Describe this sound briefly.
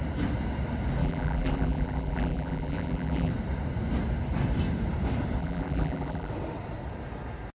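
A freight train rolls past close by, its wheels clicking over the rail joints.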